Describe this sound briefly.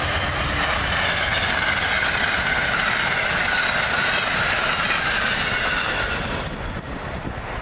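Amtrak P42DC diesel locomotive and its passenger coaches passing at speed.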